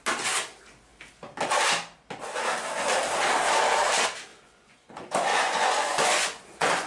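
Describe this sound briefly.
A wide caulker blade scraping across a plasterboard ceiling, spreading and feathering drywall joint compound over freshly bedded crack-repair tape.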